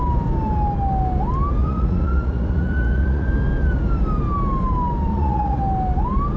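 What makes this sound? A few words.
siren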